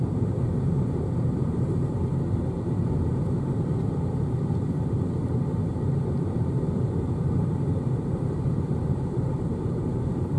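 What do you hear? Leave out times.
Steady low rumble of a car driving along a highway, tyre and engine noise heard from inside the cabin.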